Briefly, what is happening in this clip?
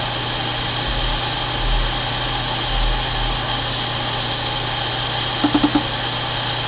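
Steady electrical hum and hiss of room tone.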